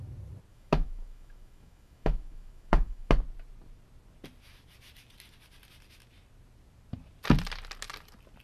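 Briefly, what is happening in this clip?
Emptying the clear plastic dust bin of a Bissell CleanView bagless vacuum into a cardboard box, with the vacuum switched off: the bin clicks and knocks as it is unlatched and opened, and packed dust and hair tear loose and drop into the box. Irregular sharp clicks and knocks, some in quick runs, alternate with short rustling, crumpling stretches as the clumps are pulled out by hand.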